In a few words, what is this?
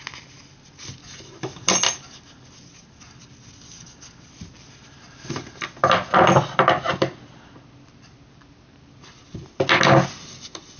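handling noise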